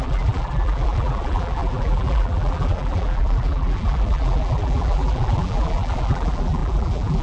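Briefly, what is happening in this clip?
Steady low rumble of road and wind noise from a car driving.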